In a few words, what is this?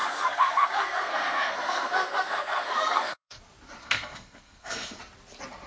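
laughter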